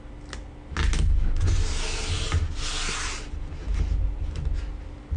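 A hand rubbing along paper tape to press it down over the edge of stretched watercolour paper on a board: a light tap, then a bump and two brushing rubs of about a second each.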